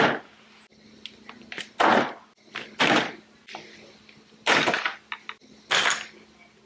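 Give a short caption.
Painting supplies set down one after another in a plastic paint tray on the floor: roller covers in plastic packaging, a sanding sponge and other tools. About half a dozen separate knocks and plastic rattles with short gaps between them.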